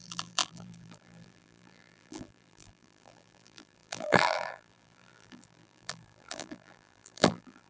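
Chef's knife working into a hard, whole spaghetti squash on a wooden cutting board: scattered clicks and small knocks. There is a louder noisy burst about three and a half seconds in and a sharp knock a few seconds later.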